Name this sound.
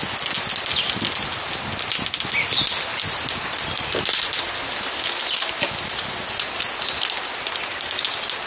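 mortar and pestle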